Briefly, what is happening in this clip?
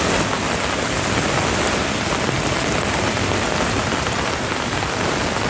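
Heavy typhoon rain pouring steadily, a dense even wash of rain noise.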